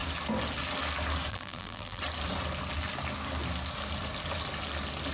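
Creamy paneer curry cooking in a pot, giving a faint steady sizzle while a silicone spatula stirs it, with a few soft scrapes and taps against the pot.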